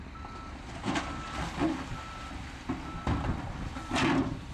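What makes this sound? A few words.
reversing alarm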